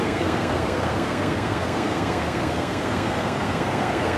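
Heavy ocean surf breaking against a boulder beach: a steady, unbroken rush of crashing waves.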